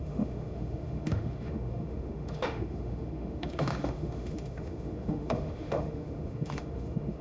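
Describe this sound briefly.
Pork broth boiling in a stainless steel pot, bubbling steadily with scattered pops and plops as red chile sauce is poured in and stirred through.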